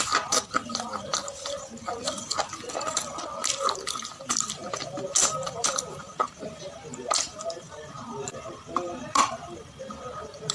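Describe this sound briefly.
A person biting and chewing crispy KFC Hot & Spicy fried chicken close to the microphone.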